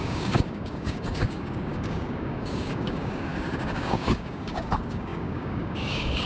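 Razor clam gun being worked down into wet beach sand over a steady rushing noise, with a few dull knocks. Near the end there is a brief hiss as the gun is drawn up with its core of sand.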